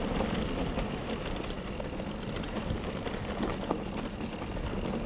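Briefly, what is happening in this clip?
Mountain e-bike riding downhill on a trail: a steady rumble of wind on the microphone over tyre noise.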